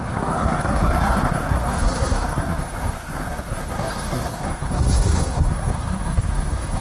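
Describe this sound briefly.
Outdoor noise of wind buffeting the microphone in gusts.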